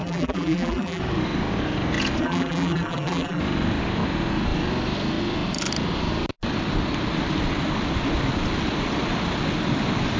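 Steady wind noise rumbling on the microphone, with a few faint clicks and an instant where the sound cuts out about two-thirds of the way through.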